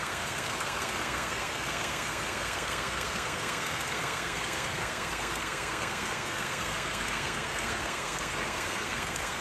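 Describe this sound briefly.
Heavy rain falling steadily: an even hiss of rain on the surroundings, with the odd sharper drop tick.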